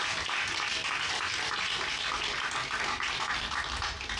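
Audience applauding, a dense patter of many hands clapping at once, which stops abruptly near the end.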